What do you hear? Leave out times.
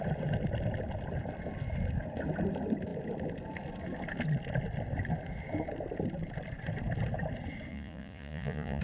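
Scuba diver's breathing heard underwater.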